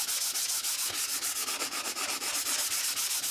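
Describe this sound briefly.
Foam sanding block rubbed rapidly back and forth by hand over a brown-paper-covered model aircraft wing sealed with car primer, making a steady scratchy hiss. The sanding is knocking down the raised paper fibres that make the primed surface rough.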